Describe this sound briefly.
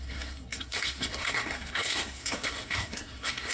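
Paper sugar bag crinkling and rustling while granulated sugar is poured from it into a glass measuring cup, with many small crisp clicks and rattles throughout.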